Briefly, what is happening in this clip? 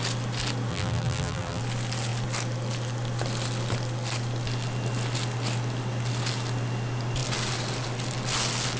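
Clear plastic food gloves crinkling and rustling.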